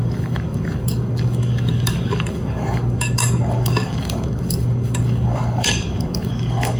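Wooden spoon stirring thick, creamy cheesecake filling in a glass mixing bowl: soft scraping strokes with light clicks and knocks against the glass, a sharper click about five and a half seconds in and another near the end. A steady low hum runs underneath.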